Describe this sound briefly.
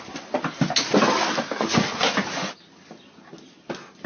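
A dog vocalising amid scuffling and knocks.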